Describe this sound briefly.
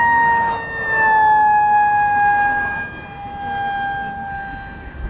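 Radio-controlled model MiG-35 jet in flight: a steady high-pitched whine from its power plant.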